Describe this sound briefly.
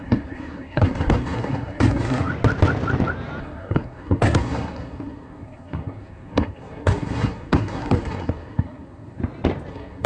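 Aerial fireworks shells bursting in a rapid, irregular series of sharp bangs. In several stretches a car alarm sounds a fast, high, pulsing beep.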